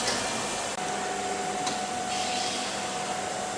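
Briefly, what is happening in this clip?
Steady hum of workshop air-handling or fan noise, with a few faint clicks.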